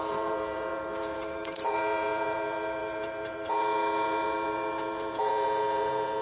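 Antique French mantel clock striking the hour on its coiled wire gong: four strokes just under two seconds apart, each ringing on and fading into the next. The movement's ticking runs faintly underneath.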